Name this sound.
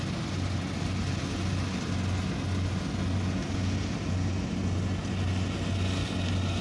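combine harvester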